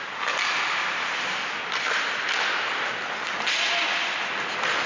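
Ice hockey play on the rink: skate blades scraping the ice in hissing strokes, each starting sharply, about four times.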